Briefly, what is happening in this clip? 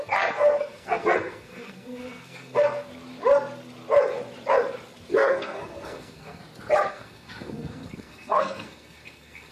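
Dogs barking during rough play.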